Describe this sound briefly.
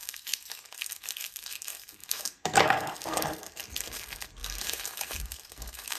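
Crinkling and rustling of clear plastic sleeves as makeup brushes are pulled out of their packaging, in irregular bursts, with a few sharper knocks.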